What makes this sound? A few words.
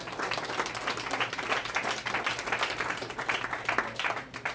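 applause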